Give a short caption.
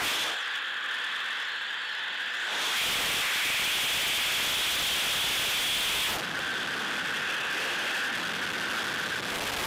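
Loud, steady rush of freefall wind buffeting a skydiver's helmet camera microphone, with a faint whistle in it.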